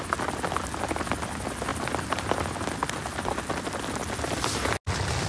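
Rain pattering steadily: a hiss of many small drops ticking irregularly.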